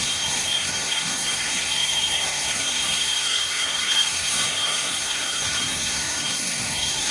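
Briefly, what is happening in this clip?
Hart 40-volt brushless turbo fan leaf blower running continuously, a steady high-pitched whine over the rush of air.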